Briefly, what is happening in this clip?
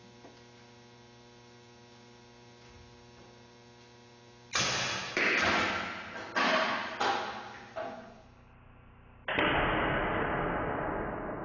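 Steady electrical hum under scattered knocks and thuds from the projectile-launcher apparatus being handled.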